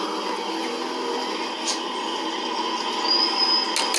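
Steady vehicle travel noise, an even rumble and hiss with no deep bass, as if played back through a small speaker. A thin high whine joins it near the end.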